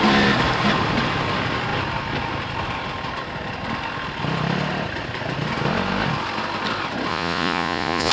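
Enduro dirt bike engine running under load on a rough trail, loudest at the start and easing off over the first few seconds, with a lower swell midway. A sharp knock near the end.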